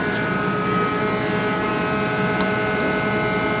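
Steady hum of a running machine, holding several fixed tones throughout, with a faint tick or two.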